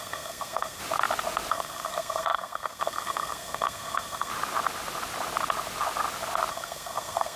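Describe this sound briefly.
Insect larvae gnawing inside stored grain kernels, picked up by a high-sensitivity sensor. The sound is an irregular crackling scrape with sharp clicks scattered through it, a few much louder than the rest.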